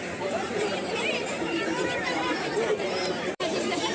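Crowd chatter: many people talking over one another in a packed, jostling crowd. The sound cuts out for an instant about three and a half seconds in.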